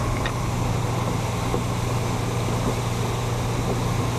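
Mercury Pro XS 175 four-stroke outboard motor running steadily under way. A constant low hum sits over an even rush of wind and water.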